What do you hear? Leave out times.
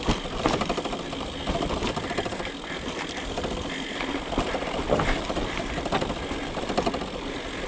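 Mountain bike clattering and rattling continuously as it rolls down a rough, rocky dirt trail: a dense run of small knocks and clicks over tyre and gravel noise.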